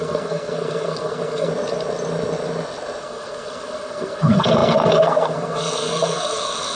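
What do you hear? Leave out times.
Scuba diver breathing through a regulator underwater.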